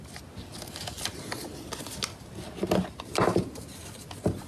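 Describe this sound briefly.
Craft supplies being handled on a desk: soft paper rustles and a few light clicks and knocks.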